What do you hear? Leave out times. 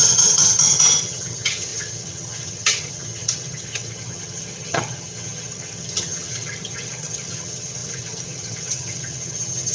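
A red spatula stirring and scraping in a red cooking pot of rice on the stove.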